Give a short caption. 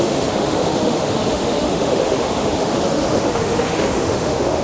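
Steady rush of whitewater pouring over a small river waterfall and rapids.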